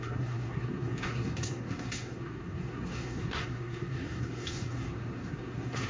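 Scattered knocks and clinks of small objects and plastic containers being handled and set down on lab tables, the sharpest about three and a half seconds in and a quick cluster near the end, over a steady low hum.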